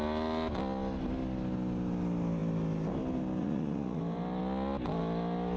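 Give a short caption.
Aprilia Tuono V4 1100's V4 engine under hard riding, heard from on board. Its pitch climbs steeply and drops suddenly at each gear change, rising and falling many times as the bike accelerates and slows.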